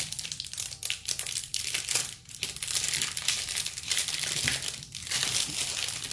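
Irregular plastic crinkling and clicking from small glitter containers being handled and rummaged through.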